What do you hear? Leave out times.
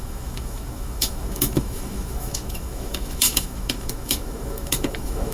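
Side cutters snipping the excess leads of freshly soldered resistors on a circuit board: a string of sharp, irregularly spaced clicks.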